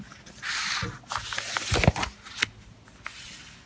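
Pages of a book being turned, paper rustling for about two seconds with a few light taps.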